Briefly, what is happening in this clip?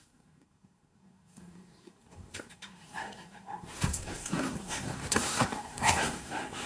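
Two dogs play-fighting.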